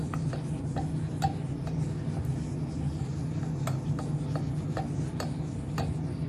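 Black plastic spatula stirring and scraping melted brown sugar caramel around a stainless steel pot, with irregular light clicks as it knocks against the pot, loudest about one and a half seconds in. A low steady hum runs underneath.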